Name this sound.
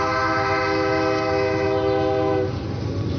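train horn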